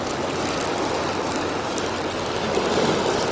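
Steady wash of small waves on a pebble beach, swelling slightly about two and a half seconds in, with faint scattered ticks of stones.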